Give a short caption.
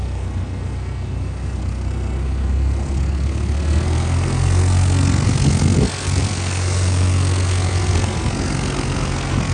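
Light single-engine propeller aircraft taxiing, its piston engine running steadily at low taxi power with a low, even hum.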